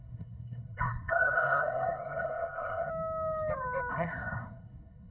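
A rooster crowing once: a long call held on one steady note for a couple of seconds, breaking into a few falling notes at the end.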